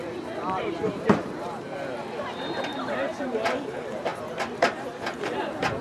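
Voices of players and spectators at a baseball field, chattering and calling out, too distant for words to be made out, with a few sharp knocks or claps.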